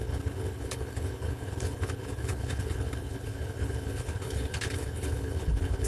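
Steady low engine hum from a digger working nearby, under light metallic ticks of a screwdriver driving screws into a laptop drive caddy. A short low thump about five seconds in.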